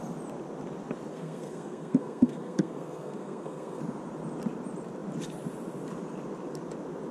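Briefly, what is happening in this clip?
Steady wind noise on the microphone, with a few sharp clicks from handling the spinning rod and reel.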